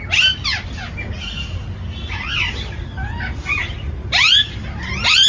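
Parakeets calling with repeated harsh screeches. There are two loud calls near the start and fainter ones in the middle, then a loud run of calls in the last second and a half.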